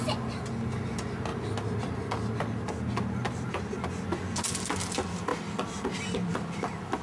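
A quick run of short, sharp taps, about three a second, starting about one and a half seconds in, over a low steady hum.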